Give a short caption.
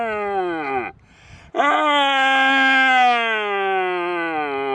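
Red deer stag roaring in the rut.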